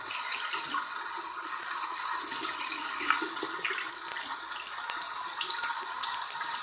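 Water running from a bathroom tap into the sink, breaking over a hand-held metal mod as it is rinsed: a steady splashing hiss.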